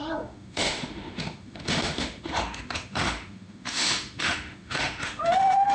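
Sharp plastic clacks and knocks of small toys handled against a wooden table and a plastic toy toolbox, the loudest about half a second in. A toddler makes short vocal sounds, and a long, steady high vocal note begins near the end.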